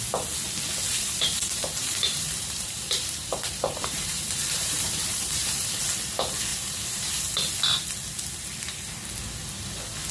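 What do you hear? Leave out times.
Onion, garlic and ginger sizzling in hot oil in a stainless steel wok, stirred with a wooden spatula that clicks and scrapes against the pan now and then.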